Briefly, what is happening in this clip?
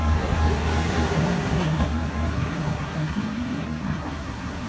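KiHa 75 diesel multiple unit pulling away from a station.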